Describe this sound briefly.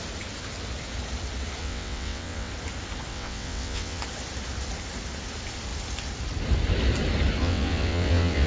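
Heavy rain falling steadily on gravel, grass and a wet street.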